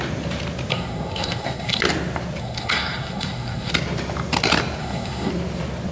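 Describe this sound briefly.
A few short, sharp clicks and taps, about six in all.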